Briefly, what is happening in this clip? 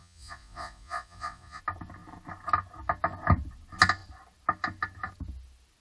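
Hand ratchet wrench clicking in quick runs of strokes as it turns a bolt.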